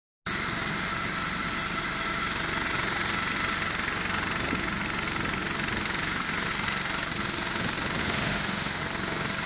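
Eurocopter AS365 Dauphin twin-turbine helicopter running on the ground with its rotor turning, a steady turbine whine over the dense rotor and engine noise, at ground running before take-off. The sound cuts in abruptly under half a second in and then holds level.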